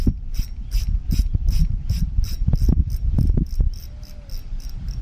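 Spinning fishing reel clicking in an even rhythm, about three clicks a second, as the line is wound in. Low wind rumble on the microphone runs underneath.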